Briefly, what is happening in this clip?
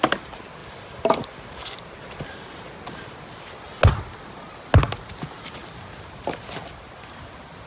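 Long-handled axe chopping thin boards of wood lying on the ground: a series of about eight sharp chops.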